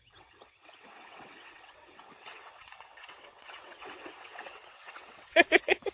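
Water splashing and swishing as a child wades and runs through shallow pond water. Near the end, four short, loud cries in quick succession.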